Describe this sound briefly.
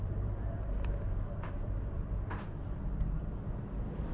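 Steady low rumble inside an Emirates Air Line cable-car gondola in motion.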